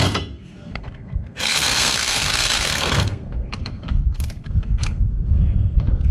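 Ratchet wrench tightening the brake caliper pins, clicking in two fast runs of about a second and a half each, then a few separate clicks as it is worked in short strokes.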